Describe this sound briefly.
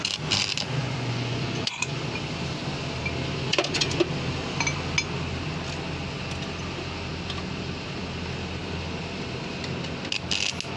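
Arc (stick) welding on a steel Suzuki Jeep steering box part.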